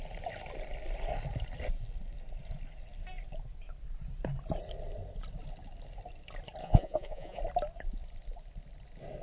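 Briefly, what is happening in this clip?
Underwater sound through a camera housing: water rushing and gurgling past the camera with scattered clicks.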